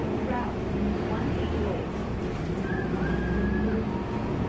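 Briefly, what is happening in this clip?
Cabin of a 2011 NABI 40-SFW transit bus in motion: the Cummins ISL9 inline-six diesel engine running with its radiator fan on, over steady road and body noise.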